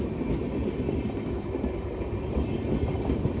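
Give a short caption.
Coaches of the Kashi Express passenger train rolling past close by: a steady, loud rumble with the repeated clickety-clack of wheel sets running over the track.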